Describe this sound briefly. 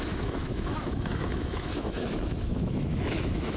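Loud, steady wind rush buffeting a handheld camera's microphone as the filmer rides down a ski slope at speed, mixed with the hiss of sliding over packed snow.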